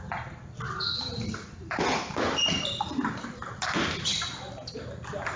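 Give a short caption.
Table tennis rallies: the ball clicking off rubber paddles and bouncing on the table in quick exchanges, with short pauses between points.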